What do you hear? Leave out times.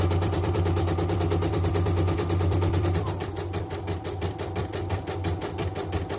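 CNY portable embroidery machine stitching a design, its needle bar running in a fast, even rhythm of strokes.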